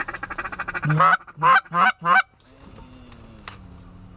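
Goose honking: a fast run of short clucks, then four loud honks about one and a half seconds in, followed by a fainter long, falling moan.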